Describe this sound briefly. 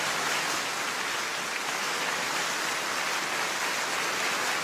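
Steady rushing noise, like heavy rain or running water, with no singing or tune in it.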